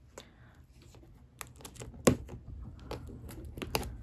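Fingernails picking and scratching at the plastic shrink-wrap on a cardboard box corner: scattered sharp clicks and light crinkles of the film as it is worked loose for opening.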